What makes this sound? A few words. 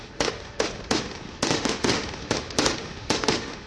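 fireworks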